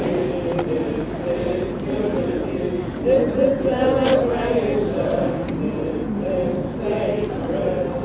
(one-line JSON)
{"title": "Occupy Vienna, Heldenplatz", "date": "2011-10-15 12:30:00", "description": "100 people singing together on Heldenplatz.", "latitude": "48.21", "longitude": "16.36", "altitude": "177", "timezone": "Europe/Vienna"}